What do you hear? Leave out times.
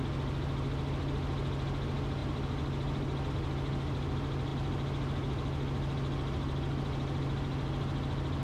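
Robinson R44 helicopter in steady cruise flight, heard inside the cabin: a constant drone of engine and rotor with a strong low hum over an even rushing noise, unchanging throughout.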